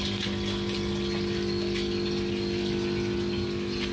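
Steady electric hum of an aquaponics sump pump with water running into the sump tank through the return pipes, and a few sharp drips. The hum cuts off near the end.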